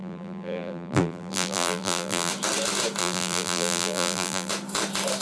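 MIG welding arc crackling and spitting as a malleable iron fitting is welded onto a steel gas-bottle tank, over a steady electrical hum. The arc thins out shortly after the start, restarts with a sharp click a little under one and a half seconds in, then crackles steadily until it cuts off.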